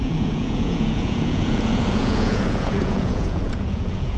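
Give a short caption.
Motorcycle engine running while riding over a rough, dusty dirt road, mixed with wind rush over the microphone.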